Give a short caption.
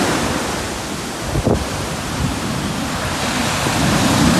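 Large North Sea waves breaking and rushing up the beach in three swelling surges, with wind buffeting the microphone.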